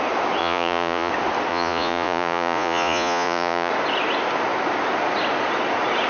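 Steady rushing of flowing river water, with a small bird chirping short calls about once a second.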